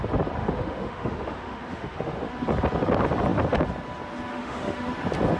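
Wind buffeting the phone's microphone on a ship's open deck, in loud uneven gusts, with a steady thin tone underneath.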